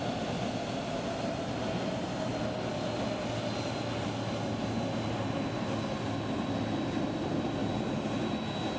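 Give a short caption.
Boeing 767 jet engines running as the airliner rolls out after landing.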